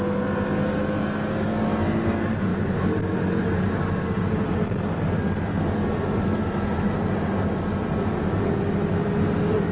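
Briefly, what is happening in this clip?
Porsche Carrera GT's 5.7-litre naturally aspirated V10 heard from inside the cabin under way.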